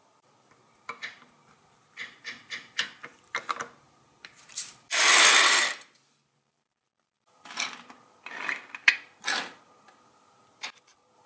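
Small 9.5 mm film reels handled on a hard tabletop: a quick run of clicks and light scrapes, then a louder rubbing scrape lasting about a second, about five seconds in, and after a short gap more clicks and scrapes as the reels are picked up and set down.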